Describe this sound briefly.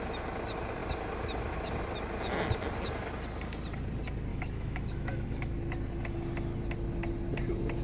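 Vehicle engine idling steadily.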